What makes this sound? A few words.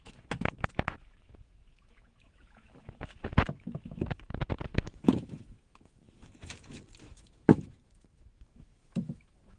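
water splashing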